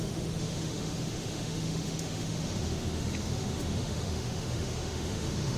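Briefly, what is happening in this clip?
Automatic car wash heard from inside the closed car: a steady low rumble of machinery and a hiss of water spray on the body and glass, muffled by the cabin.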